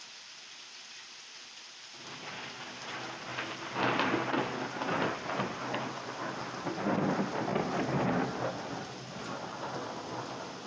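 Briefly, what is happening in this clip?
Steady rain falling.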